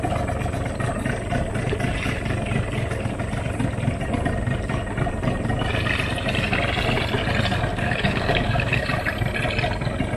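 A small boat's motor running steadily as the boat moves along the river, with a higher hiss joining about halfway through.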